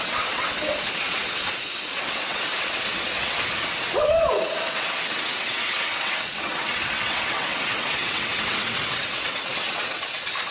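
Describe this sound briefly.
Compressed air hissing steadily from a blow-gun nozzle, driving a fidget spinner of burning steel wool.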